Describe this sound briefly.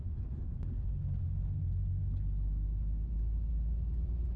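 A car engine drones steadily, heard from inside the moving vehicle on a dirt road.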